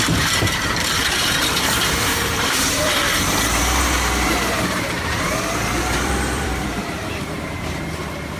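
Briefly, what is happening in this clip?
Automated side-loader garbage truck emptying curbside carts. The diesel engine runs and revs as the hydraulic arm lifts and tips the carts, with sharp bangs of carts and lids against the hopper, rising-and-falling hydraulic whines, and air-brake hisses.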